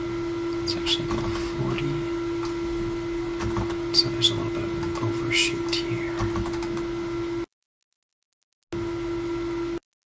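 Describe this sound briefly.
Computer keyboard and mouse clicks over a steady electrical hum.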